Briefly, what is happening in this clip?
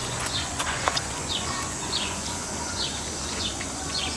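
Small birds chirping repeatedly in the background, short falling chirps, with faint crunching and clicking as cats and kittens eat dry kibble.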